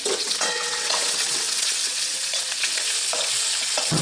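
Onions, dried red chillies and urad dal sizzling steadily in hot oil in a kadai. Steel vessels clink and ring briefly about a second in. Near the end a steel spatula stirs and scrapes in the kadai.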